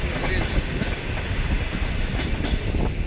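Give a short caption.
ER2R electric multiple unit running at speed, heard from inside the carriage: loud, steady running noise from the wheels and rails, with repeated clicks of the wheels over the rail joints.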